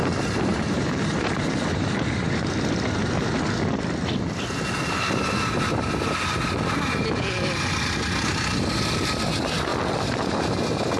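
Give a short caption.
Small motorcycle running steadily under way, with wind rushing over the microphone.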